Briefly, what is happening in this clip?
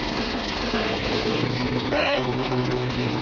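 International crawler dozer's engine working under load while pushing and crushing scrap cars.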